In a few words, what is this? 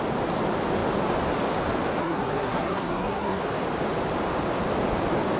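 wind and surf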